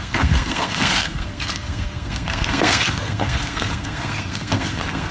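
Bubble wrap and packing material rustling and crinkling as hands rummage in a cardboard box, with a sharper tap about three seconds in.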